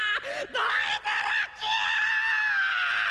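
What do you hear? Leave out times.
High-pitched screaming.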